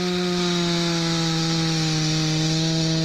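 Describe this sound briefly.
Two-stroke chainsaw idling.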